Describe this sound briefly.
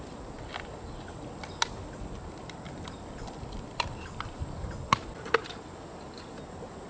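Scattered sharp clicks and knocks, about twenty spread irregularly with quiet gaps between them, as freshwater mussel shells, a knife and a clay pot are handled and knocked together.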